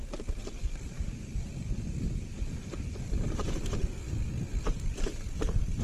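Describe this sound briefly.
Giant mountain bike riding over a rooty dirt trail: tyre noise and a low rumble, with the bike rattling and knocking over roots and bumps throughout.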